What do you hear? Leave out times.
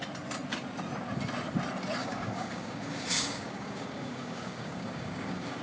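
Diesel engines of an excavator and small dump trucks running steadily, with scattered knocks and clatter as the excavator works.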